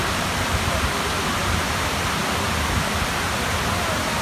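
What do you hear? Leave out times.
Waterfall running: a steady, even hiss of falling water that does not change in level.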